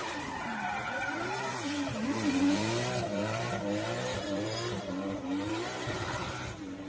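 A car drifting hard through a bend, its engine revving up and down continuously while the rear tyres spin and squeal, loudest a couple of seconds in.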